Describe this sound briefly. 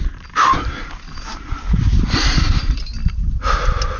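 A climber breathing hard in repeated heavy breaths over a low rumble.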